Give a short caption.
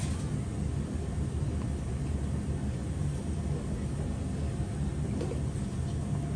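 Steady low rumble of a ramen stall's kitchen around a steaming noodle boiler.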